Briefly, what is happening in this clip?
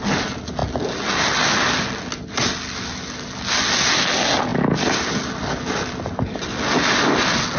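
Foam-soaked car wash sponge squeezed and kneaded by gloved hands in a basin of soapy water, squelching wetly through the suds.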